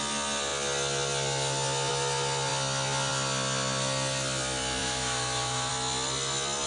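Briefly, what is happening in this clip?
Cordless angle grinder with a cut-off wheel cutting through the sheet metal of a truck hood: a steady motor whine whose pitch sags and recovers as the wheel bites.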